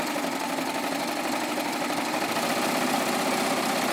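Serger (overlock machine) running steadily at speed, stitching a bias-binding strap through its binding attachment without a pause.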